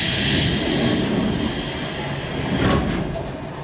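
Diesel railcar Kiha 532 at a station: a strong compressed-air hiss that stops about a second in, over the steady low rumble of the engine running. A single knock follows about two and a half seconds in.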